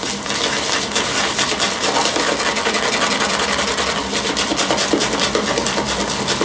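Shaving brush whipping shaving-soap lather round a hand-held lathering bowl in rapid, even strokes, working in water just added to build the lather.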